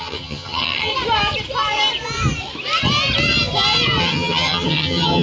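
Many young children talking and calling out at once, their high voices overlapping, with a low rumble underneath from about halfway through.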